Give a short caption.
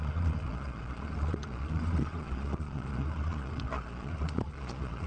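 Off-road jeep's engine running steadily on a rough mountain track, with occasional knocks and rattles.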